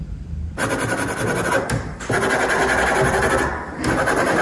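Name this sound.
pencil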